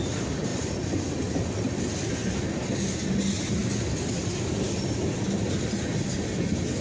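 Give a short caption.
Freight train of tank cars rolling past at close range, a steady rumble of wheels on rail.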